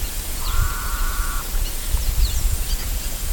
Wondo Genet, Sidama, Éthiopie - marécages écho
wetlands near Wondo Genet
9 December 2011, 08:56